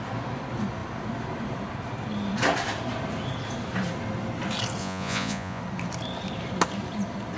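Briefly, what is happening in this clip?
Outdoor ambience with a steady low hum, small bird chirps a few times, and several sharp clicks or taps scattered through it.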